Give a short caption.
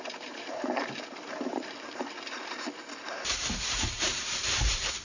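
A run of kitchen sounds: water splashing as raw chicken pieces are rinsed by hand in a colander in a steel sink.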